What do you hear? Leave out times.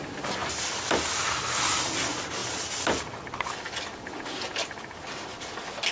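A few sharp knocks and bumps of a door and objects being handled.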